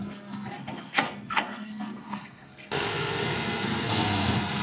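Diesel engine of a Hitachi EX60WD wheeled excavator running under load as it dumps a bucket of soil into a tractor trolley. The engine grows louder about three seconds in, and a short rush of falling soil comes near the end.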